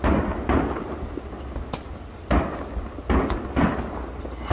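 Aerial fireworks shells bursting in the sky: about six sharp booms, unevenly spaced, each dying away quickly.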